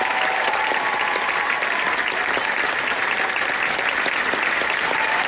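Theatre audience applauding: dense, steady clapping that fills the hall.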